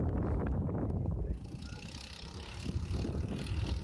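Go-kart engines running on the track. A loud rumble over the first second and a half drops away, leaving the karts' fainter buzz and wind on the microphone.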